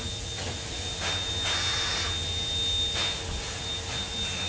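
NSWGR 59 class steam locomotive 5917 hissing steam, with a steady hiss broken by several louder, irregularly spaced bursts of escaping steam and exhaust.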